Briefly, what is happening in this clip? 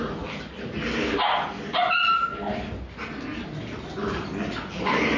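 Rottweiler puppies play-fighting, yelping and barking at each other.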